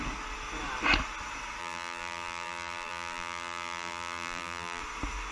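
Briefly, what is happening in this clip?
Metal clanks and knocks from three-point hitch parts being handled and taken off a compact tractor, over a steady mechanical hum.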